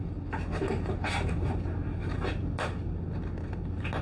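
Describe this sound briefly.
Fingers and fingernails scratching and rubbing at the paperboard of a boxed camera's peel-open tab, in irregular bursts.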